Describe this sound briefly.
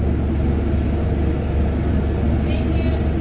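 Double-decker bus running slowly in traffic, heard from inside on the upper deck: a steady low drone from the drivetrain that holds level throughout.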